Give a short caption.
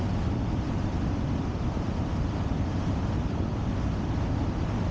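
Motor boat underway: its engine runs steadily with a low hum, mixed with the rush of wind and water.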